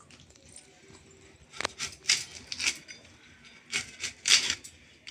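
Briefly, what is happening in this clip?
Dry red onion skins being peeled and torn off by hand, with the onions cut on a floor-mounted blade.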